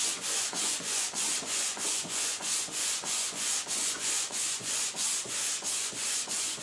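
Hand sanding a hard, dense Lyptus board with a two-handled sanding block loaded with VSM Vitex 120-grit paper: quick back-and-forth strokes, about four a second, each a high, hissing rasp.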